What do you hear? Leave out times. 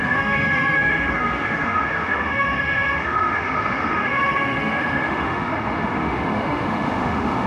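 Traffic noise with tyres hissing on a wet road.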